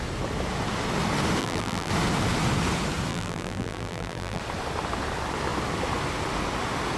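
Outdoor ambient rushing noise, heavy in the low end, swelling and easing slowly with no distinct events.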